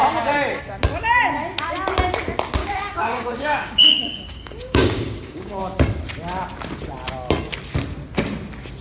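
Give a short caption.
Rally in a women's air volleyball game.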